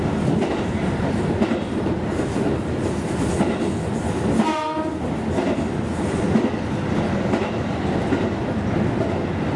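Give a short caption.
KiHa 220 diesel railcar running steadily, heard from inside: engine drone and the clickety-clack of the wheels over the rail joints.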